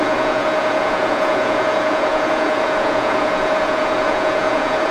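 1941 Axelson engine lathe running steadily: an even mechanical hum with one steady mid-pitched whine held throughout.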